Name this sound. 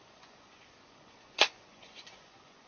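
click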